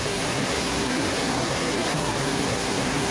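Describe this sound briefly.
Muddy floodwater rushing fast down a concrete channel, a steady loud torrent churning and pouring over concrete drops.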